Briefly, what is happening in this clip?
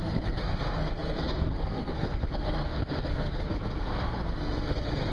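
Suzuki V-Strom 650's 645 cc V-twin engine running at a steady cruise, under dense, steady wind and road noise.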